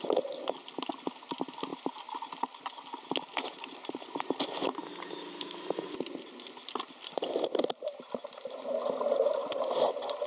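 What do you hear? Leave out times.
Underwater water sound heard through a submerged camera: gurgling and sloshing, with scattered sharp clicks and crackles.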